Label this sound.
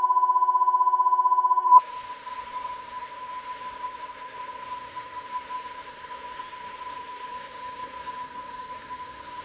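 test tone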